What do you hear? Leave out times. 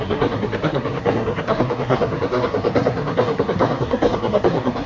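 BR Standard Class 4 4-6-0 steam locomotive working a train.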